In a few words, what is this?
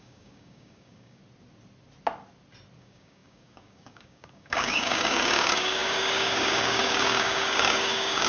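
hand mixer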